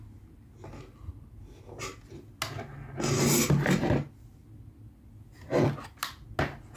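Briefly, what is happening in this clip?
Handling noise from a plastic video door-phone monitor being turned over in the hands.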